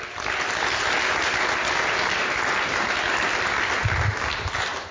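Audience applauding: a steady round of clapping that dies away near the end.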